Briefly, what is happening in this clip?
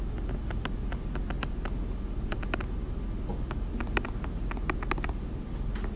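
Light, irregular clicks of a stylus tapping on a tablet screen while handwriting, over a steady low hum.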